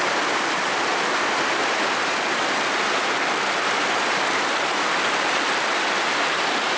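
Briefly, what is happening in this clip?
River rapids: fast water rushing and churning over rocks, a steady loud rush.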